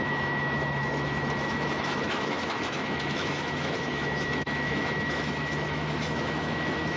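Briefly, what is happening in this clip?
Vehicle engine running steadily while driving along a dirt forest track, with a constant high-pitched whine over it.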